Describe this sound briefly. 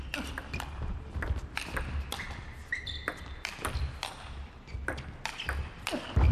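Table tennis rally.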